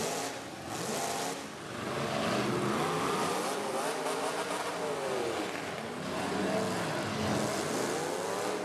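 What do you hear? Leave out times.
Several full-size demolition derby cars revving their engines hard, up and down over one another.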